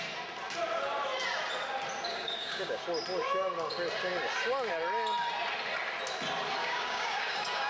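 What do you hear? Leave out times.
A basketball bouncing on a hardwood gym floor among many overlapping voices and shouts from players and spectators, echoing in a large gymnasium.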